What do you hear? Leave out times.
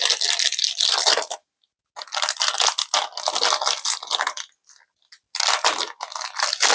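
Clear plastic packaging crinkling and tearing as it is handled and opened, in several bursts with short pauses between them.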